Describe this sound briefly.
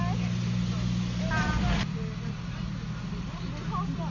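Bus engine droning steadily, heard from inside the passenger cabin.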